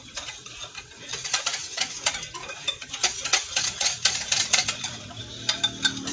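Hand-stirring a thick chocolate batter in a glass bowl, the utensil making repeated light clicks and scrapes against the glass. A low steady hum comes in about four seconds in.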